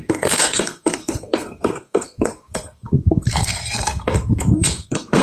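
A metal utensil stirring a wet batter in a stainless steel mixing bowl: quick, wet, sloshing strokes, several a second, with a brief pause about halfway, then softer strokes.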